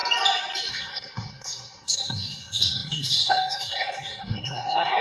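Live basketball game in a large gym: the ball bouncing on the hardwood court, with players' and crowd voices. Several low thuds fall in the second half.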